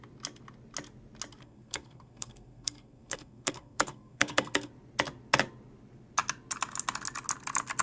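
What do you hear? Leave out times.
Keys of a Razer Huntsman keyboard with clicky opto-mechanical switches being typed on: sharp clicks in irregular quick bursts and single strokes.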